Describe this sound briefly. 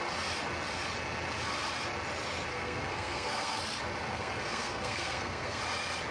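Wood lathe motor running with a steady hum while a hand-held tool scrapes against the spinning wooden baluster in irregular rasping strokes.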